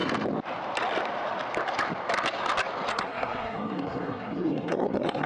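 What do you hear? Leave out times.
Skateboard wheels rolling on concrete, a steady rough rumble, with repeated sharp wooden clacks as boards are popped, flipped and landed.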